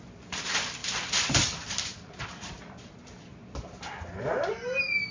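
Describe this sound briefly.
Vizsla mother and four-week-old pups at play: scattered clicking and scrabbling on a tile floor and newspaper.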